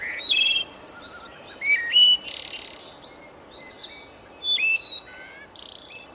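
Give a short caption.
Birds chirping in short calls, many of them rising in pitch.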